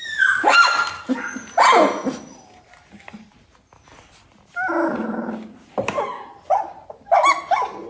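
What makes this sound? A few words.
puppy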